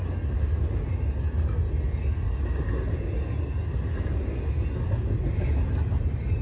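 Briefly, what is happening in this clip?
Train cars rolling past: a loud, steady rumble with wheels clattering over the rails and a faint wheel squeal.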